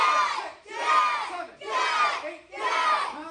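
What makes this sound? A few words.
children shouting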